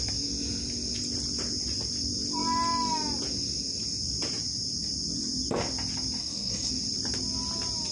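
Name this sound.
axe impact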